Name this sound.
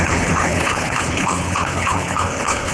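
horse hooves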